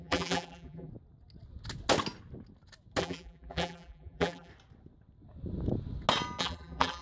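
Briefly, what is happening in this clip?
Competitive rapid gunfire from two shooters, revolver and long-gun shots hitting steel plate targets. Each hit rings with a metallic clang.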